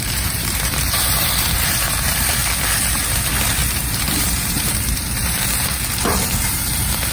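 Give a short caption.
Tomatoes and serrano chilies charring in olive oil on a Blackstone flat-top griddle: a steady sizzle with a few sharp crackles.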